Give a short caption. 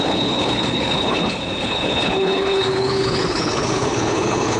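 Railway coach wheels squealing on a curve.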